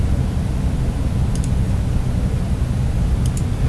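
A few faint computer mouse clicks: one about one and a half seconds in and two more close together near the end, over a low steady room hum.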